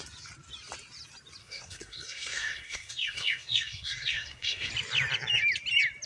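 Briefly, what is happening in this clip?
Goats and sheep grazing.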